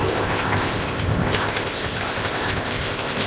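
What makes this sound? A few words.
thunderstorm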